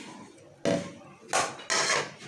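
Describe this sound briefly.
Spices and chopped ginger and chillies sliding off a ceramic plate into a plastic bowl of chopped onions with light ticks.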